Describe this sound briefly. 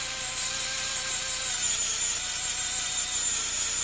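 Electric drill with a spot weld bit running, cutting a half-inch hole through the sheet steel of a car door.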